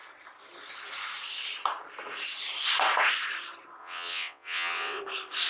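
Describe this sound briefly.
Cloth-gloved hands rubbing and sliding over a cardboard retail box: a series of soft swishes.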